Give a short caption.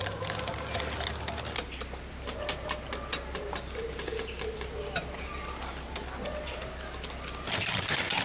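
Wire whisk beating butter and sugar in a glass bowl.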